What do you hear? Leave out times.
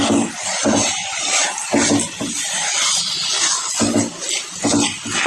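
Silicone spatula scraping and pressing grated coconut and condensed milk around a nonstick pan.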